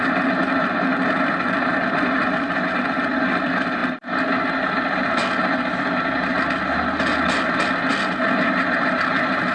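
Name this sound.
go-kart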